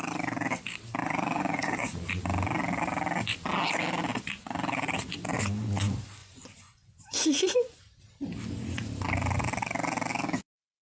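White French bulldog puppy growling in several long stretches while it is handled, with one short high yip about two-thirds of the way through.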